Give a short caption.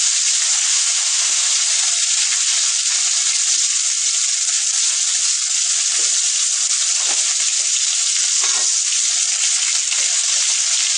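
Cauliflower florets rubbed with salt and turmeric sizzling as they fry in hot mustard oil in a kadai.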